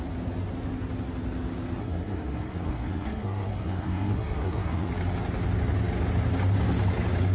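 Engines of a convoy of military buses and trucks running as they roll past one after another, a low steady engine sound that grows louder near the end as a truck draws close.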